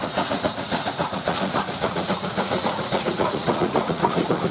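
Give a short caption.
Steam locomotive hauling a passenger train and working steadily, its exhaust beats coming fast and even.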